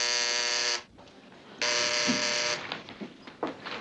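Apartment door buzzer sounding twice, two steady buzzes of about a second each with a short gap between them: a visitor ringing at the door.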